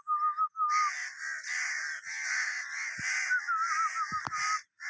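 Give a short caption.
A large flock of birds calling continuously, many harsh calls overlapping, with short whistled glides now and then.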